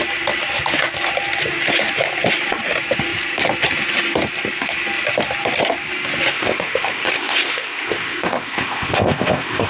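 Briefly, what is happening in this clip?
Cardboard Happy Meal box and small toy boxes being handled and opened by hand: irregular crackling, tapping and scraping of card, over a steady background hiss.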